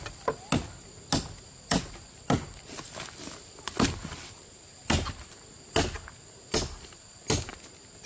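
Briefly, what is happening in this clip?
Firewood being chopped with a blade.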